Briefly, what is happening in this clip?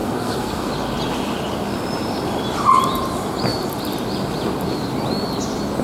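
Small birds chirping on and off over steady outdoor background noise.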